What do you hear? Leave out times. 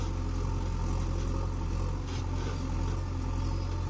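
JCB 3DX backhoe loader's four-cylinder diesel engine running steadily under working load as the backhoe digs and dumps soil. A few short knocks are heard along the way.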